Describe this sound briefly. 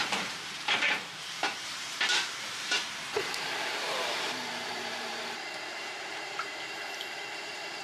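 Water running and splashing as cut fish pieces are rinsed in a plastic basin.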